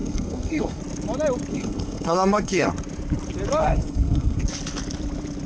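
Short spoken remarks in Japanese over a steady low hum, with a low rumble of wind on the microphone about three and a half seconds in.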